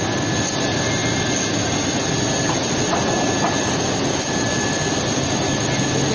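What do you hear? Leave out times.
Holztek HT-6SD-2H six-sided CNC drilling machine with two drill heads running while it drills a wooden panel: a steady machine rush with a high hiss and a faint steady tone.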